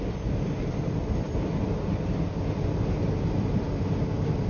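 Steady low road and engine rumble inside the cab of a moving vehicle, with no distinct events.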